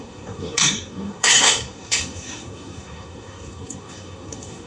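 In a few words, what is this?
kitchen utensils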